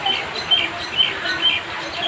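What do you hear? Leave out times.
Steady monsoon rain falling on trees.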